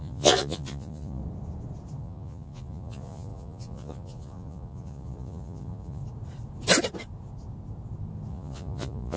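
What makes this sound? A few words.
noise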